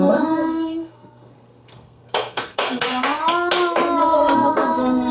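A woman's voice talking, then after a short pause a quick run of sharp hand claps about two seconds in, followed by more voice with long, drawn-out pitches.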